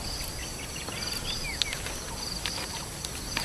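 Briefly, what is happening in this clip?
A steady high-pitched, pulsing insect chorus.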